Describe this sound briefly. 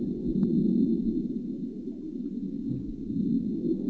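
Muffled underwater ambience.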